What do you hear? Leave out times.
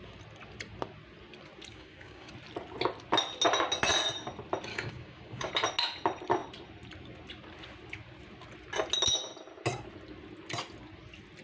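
A metal spoon scraping and clinking against a stainless-steel mesh colander while stirring syrupy nata de coco cubes to drain them, with liquid dripping through. The clinks and scrapes come in irregular bursts.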